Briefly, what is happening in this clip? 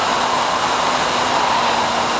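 Wind rush and the hum of the SkyHunter's electric motor and propeller, picked up by the plane's onboard microphone.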